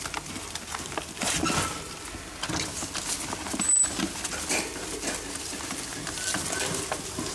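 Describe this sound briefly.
Young rodents scurrying and scrabbling through wood-shavings bedding and over a fleece hammock in their cage.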